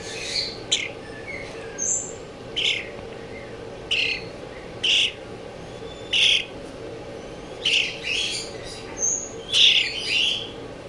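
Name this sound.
bird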